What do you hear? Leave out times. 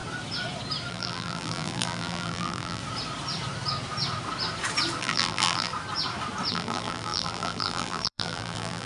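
Chickens clucking.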